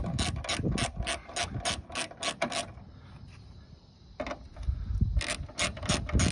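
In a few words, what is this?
ratchet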